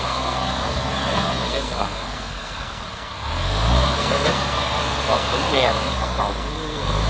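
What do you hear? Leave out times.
Engine of a small rice-hauling tractor running steadily as it carries sacks of rice across a wet field.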